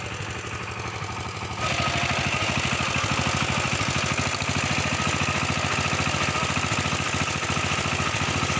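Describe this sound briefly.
Power tiller's engine running steadily while the machine ploughs through a flooded paddy field.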